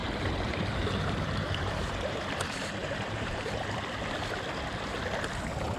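Shallow, rocky mountain creek flowing over stones and gravel, a steady rushing trickle of water.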